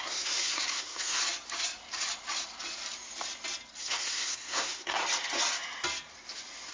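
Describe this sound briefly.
Stiff-bristle hand brush scrubbing dry dirt off the fins of an air-conditioner condenser coil in fast, repeated scraping strokes.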